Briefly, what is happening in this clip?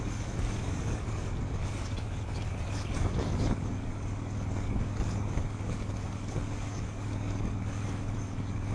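Harley-Davidson Shovelhead V-twin engine running steadily at cruising speed, heard from the rider's helmet, with wind rushing over the microphone.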